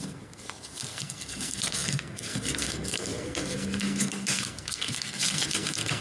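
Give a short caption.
Hands wiping and rubbing the plastic fan blades and shroud of a graphics-card cooler dry of silicone spray: irregular scratchy rubbing with small clicks and plastic crinkling, pausing briefly a couple of times.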